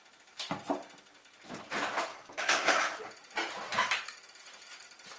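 Kitchen handling noise: a few short clatters and rustles, about one a second, as containers and utensils are put down and picked up, quieter near the end.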